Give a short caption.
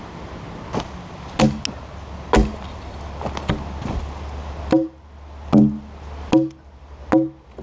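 Axe blows into a log: about six heavy strikes, each a hollow, woody knock with a short ring.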